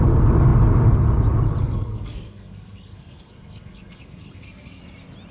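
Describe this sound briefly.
Car driving on a paved country road.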